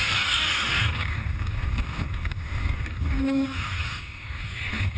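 Wind buffeting a helmet-mounted GoPro in freefall, loud and hissing, which changes suddenly about a second in to a lower, gentler rush of wind under an open parachute. A short low tone sounds about three and a half seconds in.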